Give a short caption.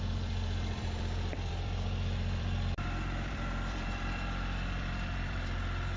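Bobcat CT2040 compact tractor's diesel engine running steadily, with hydraulic whine as the front-loader grapple carries and handles logs.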